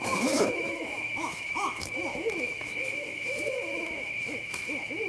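Owls hooting in a run of short rising-and-falling hoots, several overlapping at different pitches, over a steady high insect trill. A short sharp noise about half a second in is the loudest moment.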